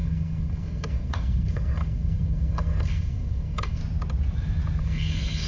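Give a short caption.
A few sharp clicks.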